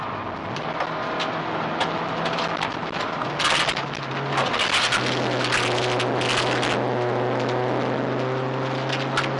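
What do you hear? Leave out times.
Rally car engine running under load, heard from inside the cabin over gravel road noise.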